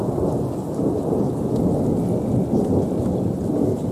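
Wind buffeting the microphone: a dense, steady low rumble with no higher sounds over it.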